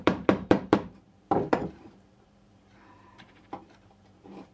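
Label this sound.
hammer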